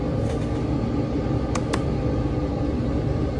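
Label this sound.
touchpad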